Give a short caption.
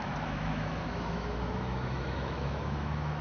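A motor vehicle's engine running on the street, a low steady hum with traffic noise.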